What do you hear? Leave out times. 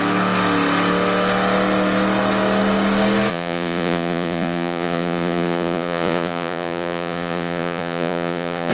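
Mud truck on tractor tires run wide open through a mud pit.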